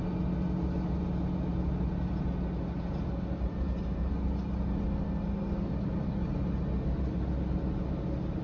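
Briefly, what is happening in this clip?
Cabin sound of a 2004 Mercedes-Benz O500LE bus under way.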